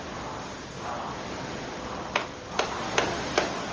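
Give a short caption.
Air rowing machine's fan flywheel whooshing steadily as a man rows.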